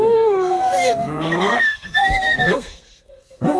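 A person's voice making long, wavering, wordless sounds, sliding in pitch and then holding a high note for about a second. It breaks off, and a short rising sound comes near the end.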